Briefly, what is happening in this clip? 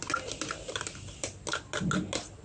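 A spoon stirring sugar into water in a clear plastic cup: faint, irregular clicks and taps of the spoon against the cup.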